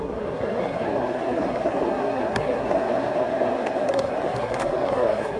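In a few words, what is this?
white noise machine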